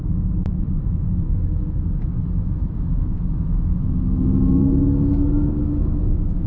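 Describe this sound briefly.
Mercedes-Benz EQS 580 electric car driving at speed, heard from inside: a steady low road and wind rumble.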